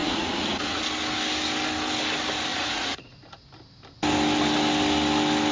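CoilJet 125's battery-powered 12-volt pump running with the hiss of its water-and-chemical spray from the spray gun. It stops for about a second just past the middle, then starts again a little louder.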